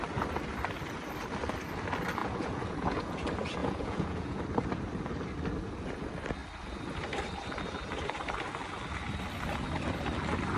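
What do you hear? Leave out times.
Wind rushing over the microphone and tyre noise from a motorbike rolling over a loose gravel road.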